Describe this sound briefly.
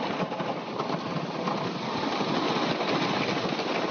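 Wooden roller coaster's Millennium Flyer train running over wooden track at speed: a steady loud rumble and clatter of the wheels on the rails.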